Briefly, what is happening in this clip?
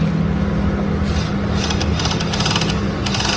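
Yamata industrial four-thread overlock (serger) machine.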